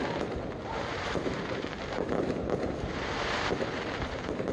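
Aerial fireworks display: shells bursting in an irregular series of sharp bangs, about a dozen, more closely bunched near the end, over a continuous hiss.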